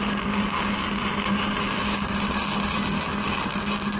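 Electric arc welding a steel bracket onto a steel post: the arc gives a steady crackling hiss, with a steady low hum underneath.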